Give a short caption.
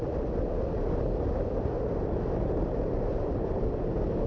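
Steady wind rush over the microphone at road speed, over the low, even drone of a Kawasaki Vulcan 900's V-twin engine cruising.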